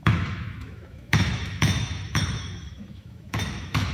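A basketball bouncing and striking hard surfaces in a gym: six sharp, echoing impacts at uneven spacing, some followed by a brief ringing tone.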